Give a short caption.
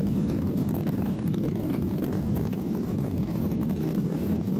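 Boeing 737 jet engines and rushing air on the takeoff roll, heard from inside the passenger cabin: a loud, steady low rumble with no change in level.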